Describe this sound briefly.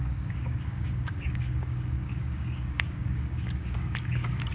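Children eating soft berries by hand: faint scattered clicks and mouth smacks over a steady low hum.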